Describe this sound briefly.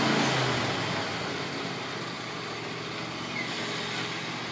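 John Deere ride-on lawn mower engine running steadily.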